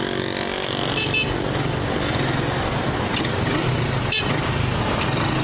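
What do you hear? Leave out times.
Rusi motorcycle engine of a tricycle running steadily while riding slowly in city traffic, heard from the sidecar, with street noise around it.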